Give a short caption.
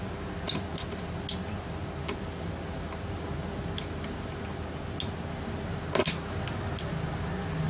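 Small pry tools clicking and scraping against the opened tablet's frame and flex cable, with two longer scraping rasps as the cable is worked loose from its double-sided adhesive, amid scattered light clicks.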